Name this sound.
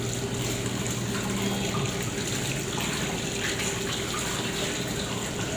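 running tap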